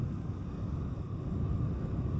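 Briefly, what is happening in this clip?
Steady low rumble of a vehicle moving along a road: engine, tyre and wind noise heard from on board.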